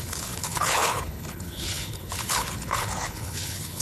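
Dry sand-cement lumps crushed in bare hands, the gritty crumbs pouring into a plastic bucket, with a burst of crumbling about a second in and several short crackles later.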